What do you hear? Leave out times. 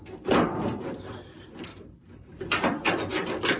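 Flathead screwdriver prying an old, brittle window channel and its metal rivet clips out of a Ford F100 door: a string of sharp clicks and snaps with scraping between them as the channel lifts and breaks up.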